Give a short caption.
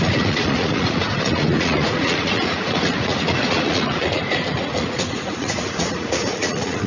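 Train rolling along, its wheels clattering over the rail joints in many sharp clicks over a steady rumble.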